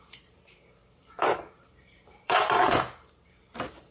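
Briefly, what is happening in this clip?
Chef's knife chopping fresh ginger on a plastic cutting board.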